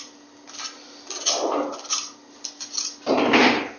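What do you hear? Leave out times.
Kitchen knife slicing a hand-held wedge of raw cabbage into thin shreds.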